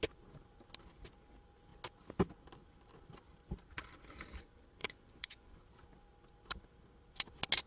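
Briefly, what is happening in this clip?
Scattered small clicks, snaps and rattles from hand work on wiring: a crimping tool and a plastic Molex-style connector housing being handled and fitted.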